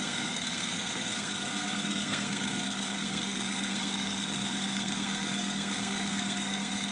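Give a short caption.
Big-block Chevy 454 crankshaft spinning on a belt-driven dynamic balancing machine.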